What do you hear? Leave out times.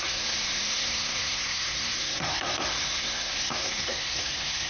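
Blackened Bermuda chub fillets and onions sizzling steadily as they fry in butter in a frying pan.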